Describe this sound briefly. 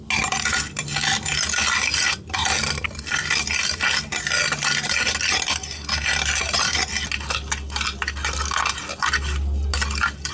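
A spoon stirring beads and glitter through a clear slime liquid in a glass baking dish.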